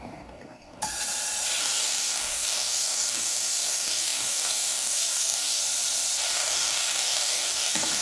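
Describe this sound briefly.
A chef's knife chopping raw bacon on a wooden end-grain cutting board.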